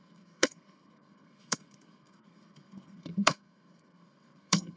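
Laptop keyboard keystrokes: a few sharp, separate key clicks about a second apart over a faint steady hum.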